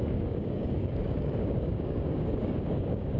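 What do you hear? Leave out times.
Steady low rumble of wind buffeting the microphone of a camera on a moving motorbike, mixed with the bike's running.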